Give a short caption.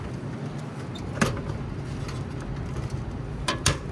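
Clear plastic flap of a vending machine's pickup bay clicking and knocking as it is pushed open, with a plastic tube rattling against it as it is pulled out; a few sharp knocks.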